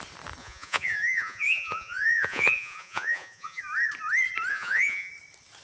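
A poksay mandarin (laughingthrush) whistling a quick run of looping notes that rise and fall, starting about half a second in and stopping near the end, over scattered clicks and rustling of handling in the grass.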